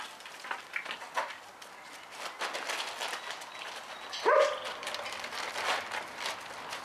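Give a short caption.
Five-week-old Tervuren puppies barking and yapping in play.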